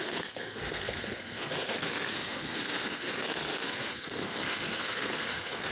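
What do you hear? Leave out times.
Woven plastic sack crinkling and rustling as powdered charcoal is poured out of it, an unbroken rough rustle that swells and fades.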